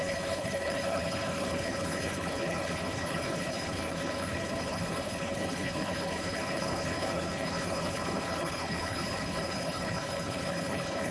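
Helicopter in steady flight heard from inside the cabin: an even engine and airframe noise with a constant whine made of several steady tones.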